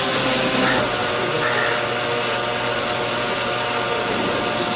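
Small electric motor spinning a plastic propeller fan at full speed: a steady whirring with a held motor tone over rushing air.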